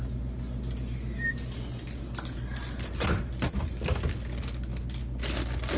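Refrigerator being rummaged through with its door open: two sharp knocks about three seconds in, a brief high squeak just after, then rustling, over a steady low hum.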